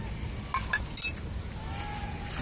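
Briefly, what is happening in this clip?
Two cats crunching dry kibble from a bowl: irregular small crisp crunches and clicks.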